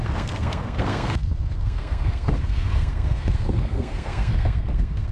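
Wind buffeting the camera microphone with a heavy low rumble, over irregular splashing of choppy sea water and paddle strokes against a kayak being paddled.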